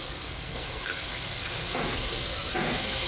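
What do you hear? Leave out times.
Chopped vegetables dropped into an aluminium pressure cooker of frying onion-tomato masala, landing with a few thuds over a steady sizzling hiss.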